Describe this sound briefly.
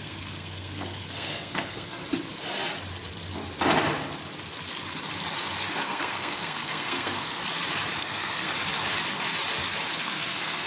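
Chicken pieces and sliced onions sizzling as they fry in an open pot, stirred with a silicone spatula while the onions soften.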